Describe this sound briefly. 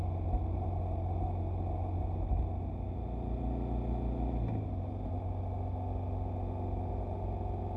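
Motorcycle engine and wind rumble picked up by a dashcam's microphone while riding along.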